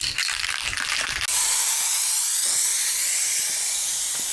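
Aerosol spray-paint can shaken, the rattling of its mixing ball, then from about a second and a half in a steady hiss of paint spraying out of the nozzle.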